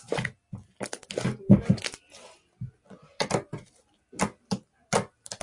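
Homemade slime being kneaded and squeezed by hand, making a string of sharp, irregular crackling pops and squelches, a few each second.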